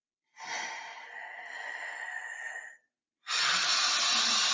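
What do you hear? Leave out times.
A woman doing yogic lion breath.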